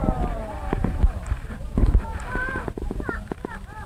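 Voices of people watching the eclipse, indistinct, with a long falling exclamation in the first second and wordless calls near the end. Several sharp knocks from the phone being handled come through, the loudest about a second and two seconds in.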